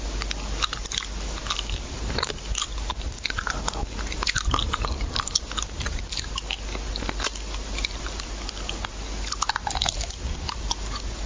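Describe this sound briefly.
Continuous close-up crunching and chewing noises, dense crackles and clicks without a break.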